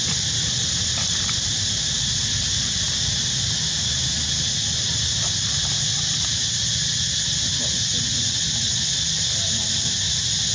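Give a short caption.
Steady, high-pitched insect chorus over a constant low rumble.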